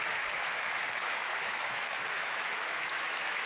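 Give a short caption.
A large arena audience applauding steadily, easing off slowly over the half minute.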